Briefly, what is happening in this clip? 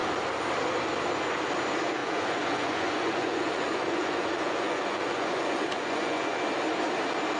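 Military transport aircraft's engines running on the airfield apron: a loud, steady rushing noise with a faint high whine.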